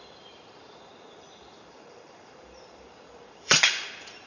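A single air rifle shot about three and a half seconds in: one sharp crack with a short fading tail, the shot that knocks a grey squirrel off a feeding station.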